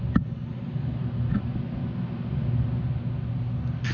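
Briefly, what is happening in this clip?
Steady low mechanical hum of workshop machinery.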